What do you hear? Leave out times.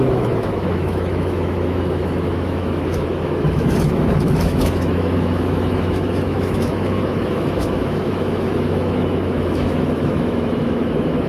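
Car engine and tyre noise heard from inside the cabin while driving in traffic. The engine note changes a few times as the car speeds up and slows, with a few brief knocks.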